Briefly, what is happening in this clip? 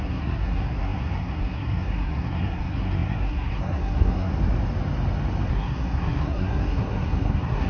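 Steady low rumble of idling semi-truck diesel engines and passing traffic around a truck parking lot.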